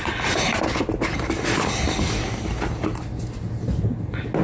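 Cardboard knife box being handled and moved off a wooden table: scattered rustling and light taps, with a couple of sharper knocks near the end.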